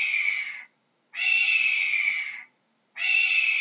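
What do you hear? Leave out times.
Hawk screaming.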